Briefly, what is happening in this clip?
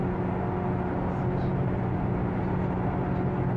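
Steady low drone of ship engines, with a few level humming tones over an even rumble.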